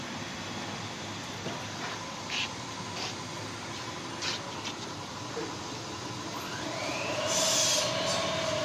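Electric chili-grinding mill with a Hitachi motor running steadily, grinding soaked whole chilies into wet paste, with a few short clicks. Near the end a whining tone rises and the noise gets louder.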